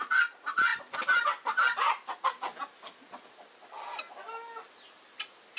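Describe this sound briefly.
Guinea fowl giving harsh, repeated alarm calls while squaring off with a peacock: two long runs of evenly spaced notes, each run opening with a rising cry.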